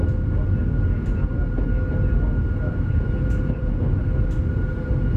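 Hakone Tozan Railway Moha 1-class electric railcar running, heard from inside its rear cab: a heavy steady rumble of wheels and running gear with a steady whine on top. A few faint ticks come through at uneven intervals.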